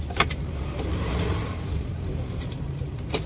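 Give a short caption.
Metal clicks and taps of a socket wrench and extension bar working the bolts of a scooter's clutch-side (CVT) cover.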